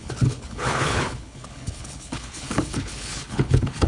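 Hands handling a Blu-ray disc case and its box: a soft sliding rustle about a second in, then light taps and scrapes.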